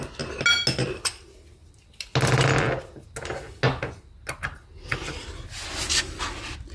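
Metal hand tools being handled: a sharp, ringing metallic clink about a second in, then a longer scraping rattle near three seconds and a few small clicks.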